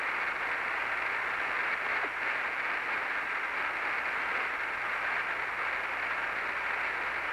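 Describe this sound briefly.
Steady radio static hissing on the Apollo 11 air-to-ground voice link between transmissions, with a low steady hum underneath and no high treble.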